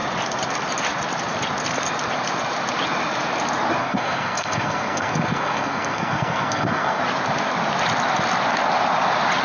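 Footsteps on a concrete sidewalk with scattered light clicks from a puppy's leash and harness, over a steady outdoor background noise.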